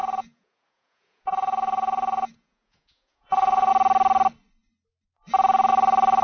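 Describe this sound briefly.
Smartphone ringing with an incoming call.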